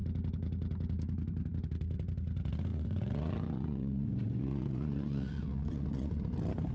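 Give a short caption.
ATV engine running steadily at low revs.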